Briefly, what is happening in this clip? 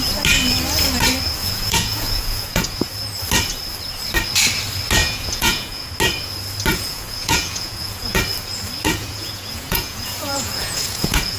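A steady high-pitched insect trill, such as crickets in grass.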